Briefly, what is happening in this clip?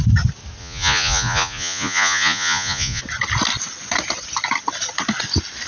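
Dead wooden branches knocking and clattering as they are dropped and dragged onto a woodpile, mixed with crackling rustle of dry grass, and a few dull low thuds.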